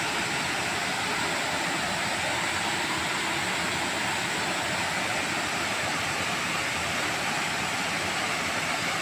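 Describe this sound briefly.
Waterfall pouring into its plunge pool: a steady, unbroken rush of falling water.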